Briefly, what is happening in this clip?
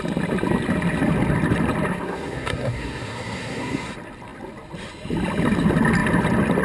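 Underwater sound of a scuba diver breathing through an open-circuit regulator.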